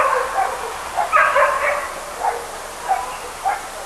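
A dog whining in short pitched cries, about three a second.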